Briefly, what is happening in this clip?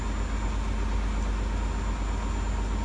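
Steady low rumble, with a few sharp metallic clicks as a steel stay wire and its fittings are handled.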